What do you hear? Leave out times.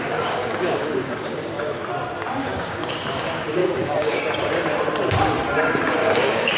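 Table tennis ball clicking off the bats and table in quick strokes during a rally in a large hall, over crowd chatter.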